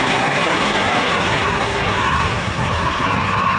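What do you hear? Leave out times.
Heavy-haul semi truck and multi-axle oversize-load trailer carrying an aircraft fuselage: diesel engine and tyre rumble that builds as the rig comes closer. A louder, brighter road noise follows.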